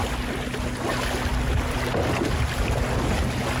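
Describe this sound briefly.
Steady wind and outdoor noise over a low hum.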